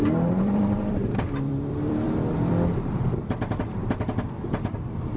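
Volkswagen Golf GTI Mk6's turbocharged 2.0-litre four-cylinder on a stage 2 tune with downpipe, heard from inside the cabin, revving up hard with one upshift about one and a half seconds in. About three seconds in, on lift-off, the exhaust crackles and pops repeatedly on the overrun, the pops-and-bangs tune at work.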